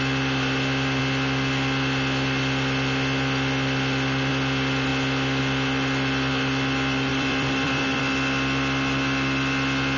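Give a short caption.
Outboard motor running at steady high speed, driving the boat: a constant hum that holds one pitch, over a hiss of spray from the wake.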